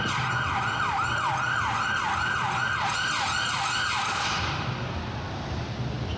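Police car siren on a fast yelp, the tone sweeping up and down about three times a second, then cutting off about four and a half seconds in, leaving steady traffic noise.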